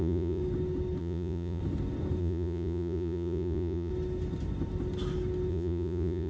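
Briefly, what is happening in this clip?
Airliner cabin noise during taxi: a steady low rumble from the jet engines and the rolling aircraft.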